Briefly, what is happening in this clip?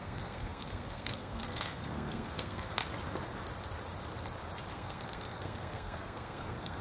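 Hands working in a plastic basin of water: light splashing and dripping with scattered small clicks.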